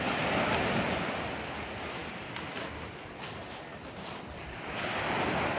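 Sea waves washing onto the beach, the surf swelling about half a second in and again near the end.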